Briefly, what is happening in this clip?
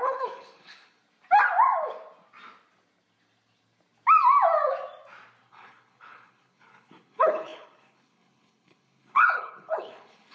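German Shorthaired Pointer giving about seven high yelping barks, each falling in pitch and some coming in quick pairs, while it pounces at a flashlight spot.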